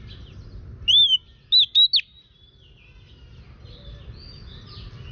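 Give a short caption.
Female oriental magpie-robin singing in quick whistled phrases.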